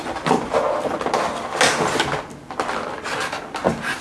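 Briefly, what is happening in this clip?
Cardboard box and clear plastic packaging being handled and opened: crinkling plastic and cardboard with many irregular sharp clicks and knocks as a die-cast metal model truck is taken out.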